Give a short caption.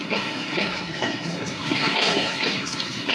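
Freight train of railway tank cars rolling past: steel wheels rumbling with irregular clacks over the rail joints.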